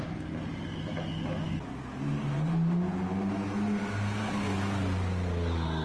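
BMW M3 F80's twin-turbo straight-six on a loud modified exhaust, running under light throttle and then accelerating hard from about two seconds in, its note rising and falling. A couple of sharp cracks near the end.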